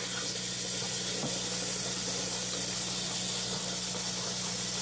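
Bathroom faucet running steadily into a sink, cutting in a moment after the start, with a steady low hum underneath and a few faint clicks of handling.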